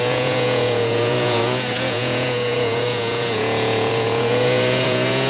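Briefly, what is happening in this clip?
Backpack brush cutter's small engine running at high speed while its sharp metal blade cuts thick carpet grass.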